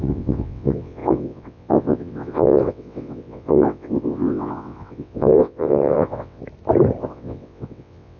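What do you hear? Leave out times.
Human stomach growling and gurgling in irregular short gurgles and squeaks.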